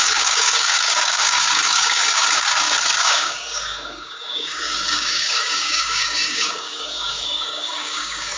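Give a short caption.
Cordless drill spinning a round sanding pad against a silver birch bowl turning on a lathe, power-sanding with 400-grit abrasive.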